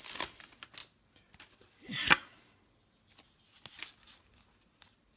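Foil booster-pack wrapper crinkling as a stack of Pokémon trading cards is pulled out of it, with one louder rustle about two seconds in, then faint clicks of the cards being handled.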